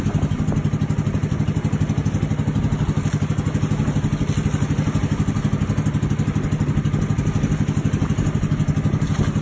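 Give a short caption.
Boat engine running steadily, a constant low drone with no change in speed.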